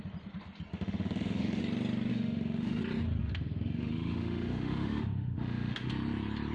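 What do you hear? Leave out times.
A motor vehicle's engine running close by.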